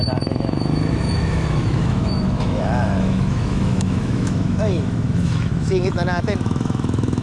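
Motorcycle engine running at a steady pace while riding, a continuous low rumble of rapid firing pulses, with snatches of voices in the middle.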